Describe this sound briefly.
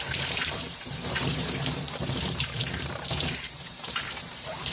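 Tap water running from a faucet into a plastic utility sink, splashing as a doll is rinsed under the stream. A steady high whistle from the plumbing sounds throughout.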